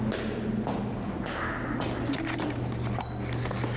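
Footsteps climbing stone stairs: irregular short knocks and scuffs, with a steady low hum underneath.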